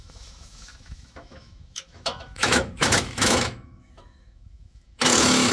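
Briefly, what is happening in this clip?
Impact wrench hammering on a truck's track bar bolt through a torque-limiting extension.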